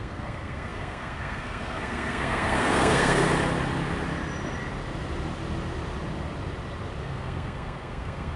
Ln., Qingnian Rd., Tainan City - In the vicinity of the tracks
In the vicinity of the tracks, Traffic sound, Train traveling through
Zoom H2n MS+XY
Tainan City, Taiwan, 31 January 2017, 13:54